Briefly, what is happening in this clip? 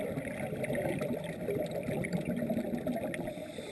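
Muffled underwater noise picked up through a GoPro's dive housing: a scuba diver's regulator breathing, with a rushing, gurgling wash of exhaled bubbles.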